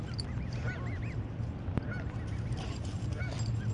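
Newly hatched Canada goose goslings peeping: a quick run of short, high, arched chirps about a second in, then scattered single peeps, over a steady low hum, with one sharp click about halfway.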